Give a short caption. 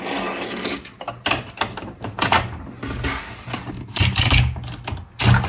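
Small plastic toy shopping trolley clattering down a twisted plastic spiral ramp.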